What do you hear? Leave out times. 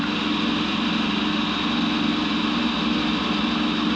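Tool grinder running steadily while a carbide lathe bit is ground to add back rake, the table worked back and forth by hand.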